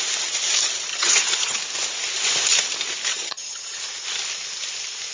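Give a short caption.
Leaves, twigs and vines rustling and crackling in dense forest undergrowth, in irregular bursts over a steady high hiss.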